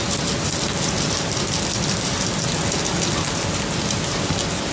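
Two guinea pigs eating fresh basil leaves: faint, irregular little clicks of chewing and nibbling at the leaves.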